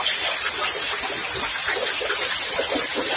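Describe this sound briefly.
Small waterfall, thin streams of water falling over a rock ledge into a shallow pool: steady trickling and splashing, with a few sharper drips standing out.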